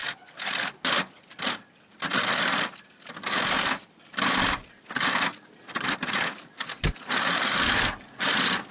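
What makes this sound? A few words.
hacksaw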